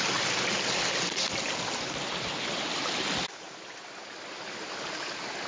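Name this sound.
stream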